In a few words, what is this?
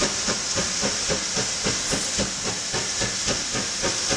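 steam locomotive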